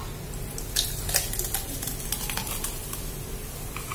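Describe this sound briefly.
Thick blended ice slush pouring out of a blender jar into a glass: faint squishing and slushing, with a few short soft clicks and crackles of ice. A steady low hum runs underneath.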